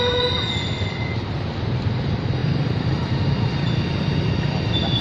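Road traffic passing: cars and motorbikes going by in a steady low rumble. A short, flat-pitched tone lasting about a second sounds at the start.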